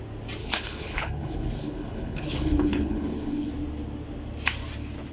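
Thin, cheap newsprint pages of a manga magazine rustling as they are handled and turned, with a few soft taps and clicks from the paper.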